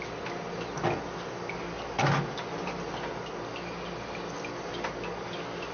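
A sharp knock about two seconds in, with a fainter one about a second before it, amid faint scattered clicks: a raw tuna collar being handled and set down on a wooden cutting board.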